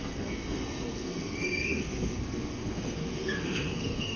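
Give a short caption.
Bogie oil tank wagons of a freight train rolling past at close range: a steady rumble of wheels on rail.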